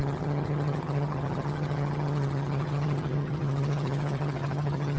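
Helicopter in flight heard from inside its open-door cabin: a steady, loud drone of rotor and engine with a strong low hum.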